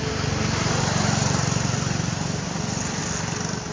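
A motor vehicle's engine rumble with hiss in the background, growing louder about a second in and then slowly easing off, as if passing by.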